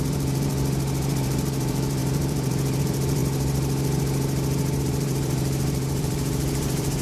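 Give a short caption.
Helicopter in flight heard from inside the cabin: a steady, unchanging drone of engine and rotors with a strong low hum.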